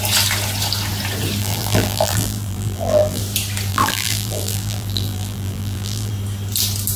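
Water splashing and dripping in a glass bowl as handfuls of soaking abacha (dried shredded cassava) are squeezed and lifted, with several short sharp splashes. The shreds still give a faint crunch as they are handled, a sign they have not yet soaked enough.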